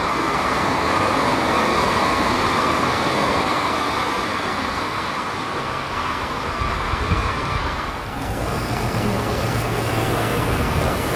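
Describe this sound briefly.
Sea surf washing on the shore, with wind buffeting the microphone.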